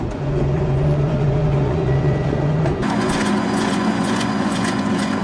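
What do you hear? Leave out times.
Office laser printer running a print job and feeding sheets into its output tray.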